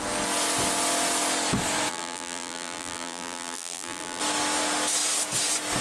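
Air-fed paint spray gun hissing as paint is sprayed onto a boat's engine, louder in brief spurts around three and a half and four and a half seconds in, over a faint steady hum.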